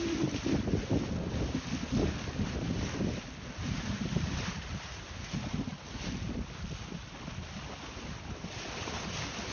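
Wind buffeting the microphone in uneven gusts over the wash of choppy sea water around a moving boat.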